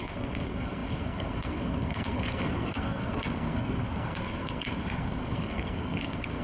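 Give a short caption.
Prairie dogs gnawing dry, uncooked instant ramen noodles: faint, irregular crunching with many quick sharp clicks as the brittle noodles snap between their teeth.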